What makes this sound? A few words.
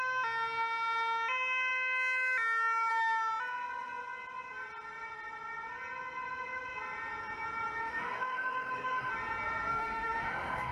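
siren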